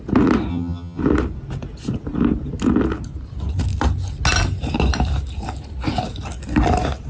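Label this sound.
chewing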